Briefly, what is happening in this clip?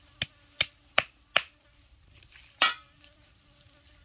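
Knife cutting raw chicken on a wooden chopping board: soft slicing and tearing of meat.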